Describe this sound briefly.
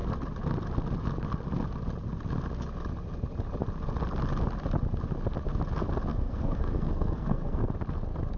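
Motor scooter riding along a dirt forest track, heard from a camera mounted on it: the engine runs steadily under a heavy rumble of wind on the microphone.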